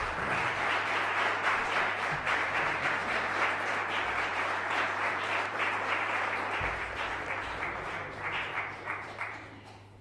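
Audience applauding at the close of a talk: dense, steady clapping that starts at once and dies away about nine seconds in.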